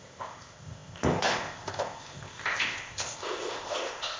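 A phone set down on a wooden table and a leather clutch bag picked up and handled: a few knocks with rustling between them, the loudest knock about a second in.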